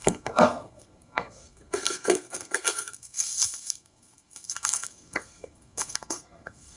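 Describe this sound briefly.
A portable blender bottle being handled: its plastic lid and cup rub, scrape and click in the hands in scattered, irregular bursts.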